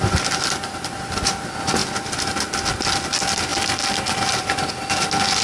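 Light scattered clicks and rustles of a person getting up and moving about on a dry, litter-strewn bank while handling something in the hands, busiest in the middle and with a brief rustle near the end. A faint steady high tone runs behind.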